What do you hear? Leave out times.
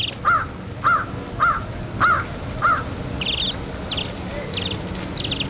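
Birds chirping repeatedly in short high calls.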